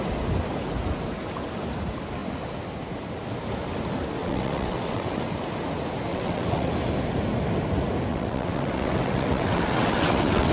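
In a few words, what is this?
ocean waves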